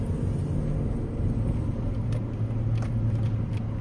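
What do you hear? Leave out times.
Car engine and road noise heard from inside the cabin while driving: a steady low hum that grows louder as the car gathers speed.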